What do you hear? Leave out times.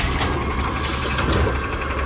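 Natural-gas automated side-loader garbage truck running as it pulls up to the curb.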